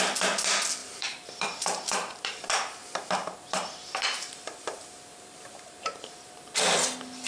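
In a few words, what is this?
hammer tapping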